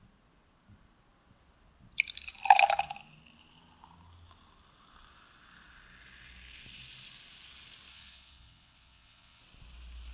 Sound effects > Objects / House appliances
Serving Champagne on Glass 2
Serving a full bottle of champagne in a glass. Can clearly make out the initial "gloob gloob" and afterwards the "fizz" of the bubbles.
Gastronomy, Champagne, Fizz, Serving